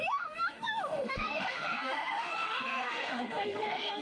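A crowd of young men and women talking and calling out over one another in excited, overlapping chatter.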